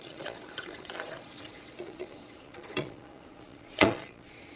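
Iced tea poured from a glass mason jar into a glass of ice, the liquid trickling over the ice with a few light clicks. About four seconds in, a sharp knock as the glass jar is set down on the wooden table.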